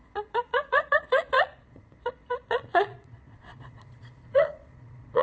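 A woman laughing hard in quick, short bursts, about five a second at first, then in fewer, scattered bursts.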